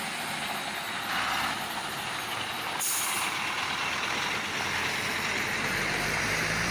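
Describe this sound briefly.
Tipper truck's engine running as it drives up close, growing steadily louder.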